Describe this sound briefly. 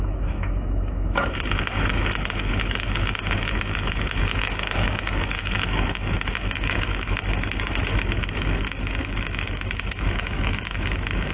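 Stick (arc) welding.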